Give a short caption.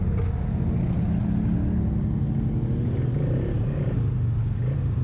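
ATV engine running at low trail speed.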